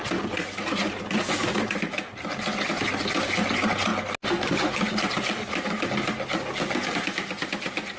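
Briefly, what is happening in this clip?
Wire balloon whisk beating eggs and sugar in a plastic bowl: fast, steady rhythmic clicking and scraping of the wires against the bowl.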